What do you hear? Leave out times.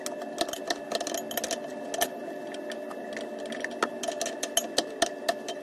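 Irregular clicks and clinks of a fork and fingers on ceramic bowls and plates as eggplant pieces are dipped in beaten egg and dredged in flour, over a steady hum.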